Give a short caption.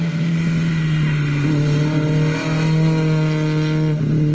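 Renault Clio rally car engine revving hard on a tarmac special stage, its pitch climbing under acceleration and dropping sharply at gear changes and lift-offs, several times over.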